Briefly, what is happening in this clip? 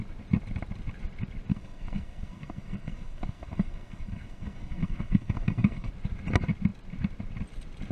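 Mountain bike rattling and jolting over a rough gravel road, a constant run of irregular knocks and clatter.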